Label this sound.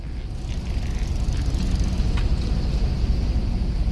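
traffic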